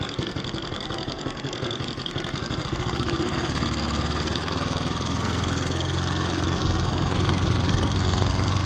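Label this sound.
model aircraft engine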